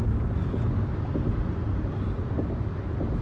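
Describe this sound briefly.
Road noise heard from inside a moving car on a highway.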